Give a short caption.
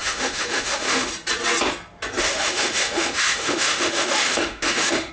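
Rough scraping on a wooden board in runs of quick strokes.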